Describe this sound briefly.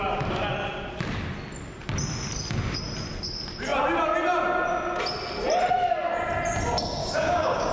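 Live basketball game sound in a large gym: a ball bouncing on the hardwood and players' voices calling out, with the hall's echo.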